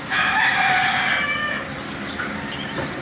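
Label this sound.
rooster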